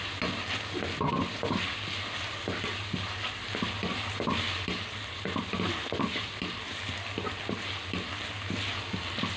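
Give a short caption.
Chopped vegetables and sliced hot dog sizzling in oil in a metal wok, with a wooden spatula scraping and knocking against the pan as it stirs.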